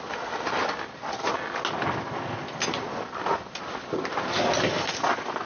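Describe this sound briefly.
Scuffing and shuffling on gritty, sandy ground with clothing rustle as a person gets up from a crouch in a narrow rock gap and steps out, with a couple of sharp clicks along the way.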